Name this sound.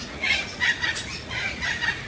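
bird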